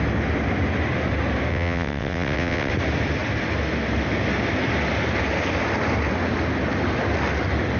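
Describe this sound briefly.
Small ocean waves breaking and washing over a shallow sandy beach: a steady rush of surf and foam.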